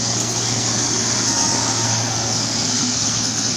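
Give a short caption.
DB Class 218 diesel locomotive working under load as it hauls a regional express out of the station: a loud, steady engine drone over train noise.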